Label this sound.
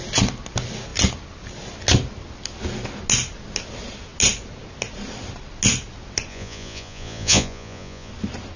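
lighter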